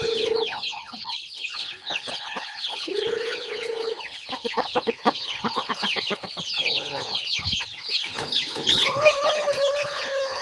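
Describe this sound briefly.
A flock of chickens: many chicks peep in rapid, high, falling cheeps throughout.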